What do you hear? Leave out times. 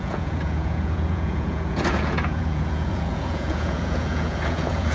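Kubota KX121-3 mini excavator's diesel engine running steadily under hydraulic load as it digs and swings, with a few sharp knocks of dirt and rock dropping into the steel dump truck bed.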